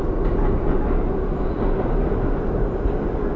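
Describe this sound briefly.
Bombardier-built R62A subway car running noise heard from inside the car: a steady, loud rumble of the moving train as it runs from a station into the tunnel.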